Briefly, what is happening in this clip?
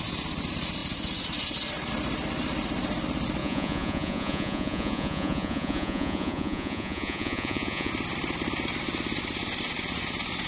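Homemade circular sawmill's large blade ripping lengthwise through a mahogany log under load, a loud, continuous mechanical sawing noise whose tone shifts a few times as the cut goes on.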